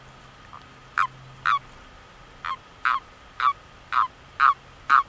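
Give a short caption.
Common toad males calling.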